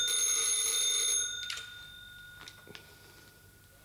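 Telephone bell ringing, with a brief break just after the start, stopping about one and a half seconds in; a few faint clicks follow.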